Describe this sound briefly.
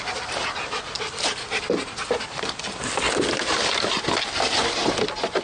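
Black German Shepherd panting, with sharp crackles of thin plastic as it bites and tugs at a torn plastic toy.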